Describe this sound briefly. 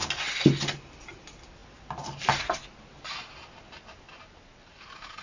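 Craft tools handled on a cutting mat.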